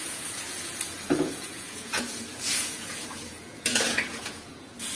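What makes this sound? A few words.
cooking pan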